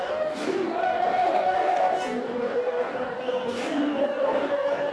Free State Stadium Bloemfontein, Bloemfontein Celtic (Siwelele) fans sing
Bloemfontein Celtic (Siwelele) football supporters singing in Stadium